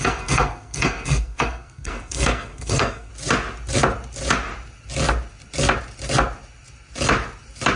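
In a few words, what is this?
knife chopping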